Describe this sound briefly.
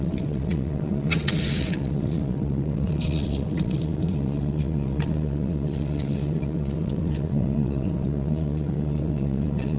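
Eating sounds: a plastic fork scraping food in a foam takeout container, a paper napkin rustling and chewing, heard as a few short noisy bursts over a steady low hum in the car.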